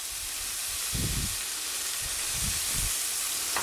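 Chicken breasts searing and pancetta frying in hot pans on a gas stove, giving a loud, steady sizzle that swells slightly, with a few dull low thumps about a second in and again near three seconds.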